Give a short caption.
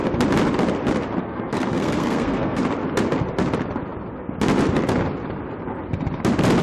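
Aerial fireworks bursting overhead in quick succession: a dense, loud run of bangs and crackles with hardly a pause.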